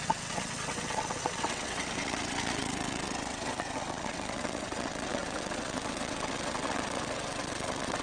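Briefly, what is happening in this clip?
Briggs & Stratton 5.5 hp Intek small engine running steadily, driving the hydraulic pump of a chainsaw bar that cuts through a wooden board.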